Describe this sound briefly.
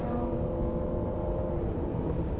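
Superbike engine running under way.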